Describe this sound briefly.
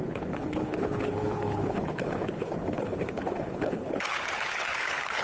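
Arena crowd shouting and cheering.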